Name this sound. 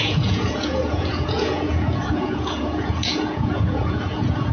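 food crunching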